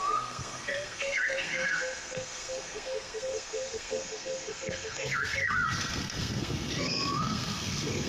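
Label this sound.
bird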